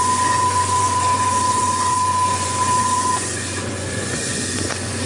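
Steady single-pitch line-up tone accompanying the colour bars on a VHS tape, played through a TV. It cuts off suddenly about three seconds in, leaving tape hiss and a low mains hum, with a single click near the end.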